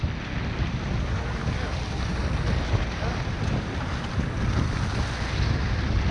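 Wind buffeting the microphone over the steady wash of sea water churning along a boat's hull.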